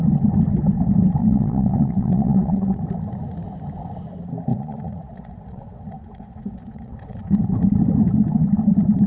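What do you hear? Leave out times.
Scuba regulator breathing heard underwater.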